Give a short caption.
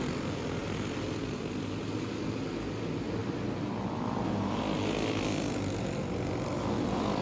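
Several dirt-oval racing karts with clone single-cylinder four-stroke engines running hard as they lap.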